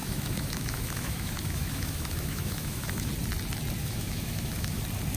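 Steady rush of shallow storm runoff flowing across a road, with wind rumbling on the microphone and scattered small ticks.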